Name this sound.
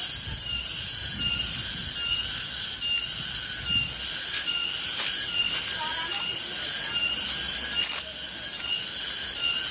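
cicada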